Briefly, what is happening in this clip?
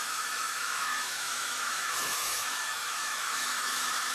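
Hair dryer running steadily: an even rush of blown air with a constant whine from its fan motor.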